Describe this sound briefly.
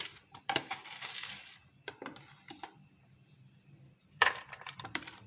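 Ice cream being scooped from its tub with a spoon and dropped into a blender jar of milk and ice: crinkly scraping and rustling in two spells.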